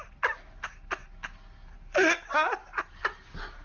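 A woman laughing in short, sharp, breathy bursts, with one louder, higher laugh about two seconds in.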